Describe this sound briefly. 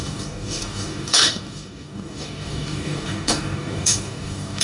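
Hands working a rava-and-masala coating onto fish slices in a steel plate. Scattered sharp clinks against the steel.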